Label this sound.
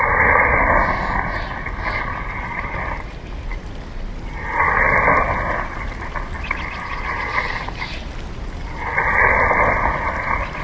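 ferro rod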